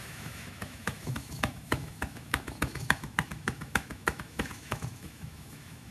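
Hands patting a cat's back with quick, light taps, about three or four a second, stopping about two-thirds of the way through.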